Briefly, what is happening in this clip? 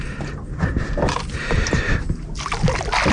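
Water sloshing and splashing at the side of a small boat as a hooked squid is brought up and netted.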